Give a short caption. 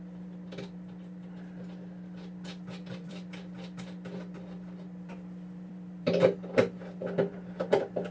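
Hands working inside a wooden cajon while fitting a pickup's jack hardware: scattered small clicks and light knocks.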